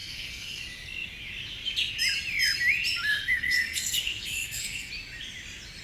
Montagnole, France - An hour with blackbirds waking up
There's nothing more magical than the first bird shout on the morning. In the middle of the night, forest is a wide silent. Slowly dawn arrives, a distant hubbub is heard and the first shout emerges from the forest. Birds intensely sing in the morning in order to celebrate the fact of having survived the night (for this reason blackbirds make many shrill screams during nightfall because of anxiety). A quiet morning allows birds to reaffirm their territory possession, shouting clearly to the others. In this remote path in the forest of Montagnole (Savoy, France), I was immediately seduced by these woods immensely filled with blackbirds shouts. This is why I recorded them rising from 4:30 in the morning to later. Unfortunately the places is drowned in a constant flood of planes vomit sounds, but I had no choice. Early and temporarily exempt by this misery, I can give this recording, awakening with blackbirds.
0:48 - The first shout of the morning.
4:00 - Unleashed dogs.
7 June, 04:40